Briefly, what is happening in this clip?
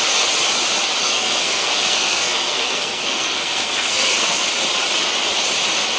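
Low-noise firework fountain spraying sparks with a steady hiss.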